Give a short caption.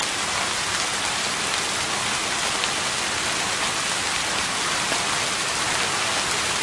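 Steady rain falling.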